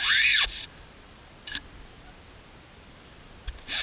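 Underwater handling noise from a fishing-line camera rig brushing through kelp: a short squeak that rises and falls in pitch in the first second, then a few sharp clicks.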